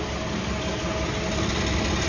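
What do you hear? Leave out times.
NSW 45 class diesel locomotive 4501 running in towards the platform, its engine rumble growing steadily louder as it approaches.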